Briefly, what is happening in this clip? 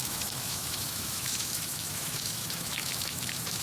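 Water spraying from a garden hose onto a dirt road: a steady hiss with scattered small ticks.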